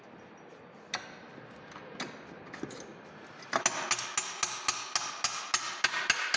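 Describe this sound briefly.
Light hammer strikes on the steel parts of a tractor seat's suspension. A few single knocks come first.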